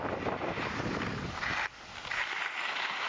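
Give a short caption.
Wind buffeting the microphone of a camera carried by a downhill skier, over a steady hiss of skis sliding on snow.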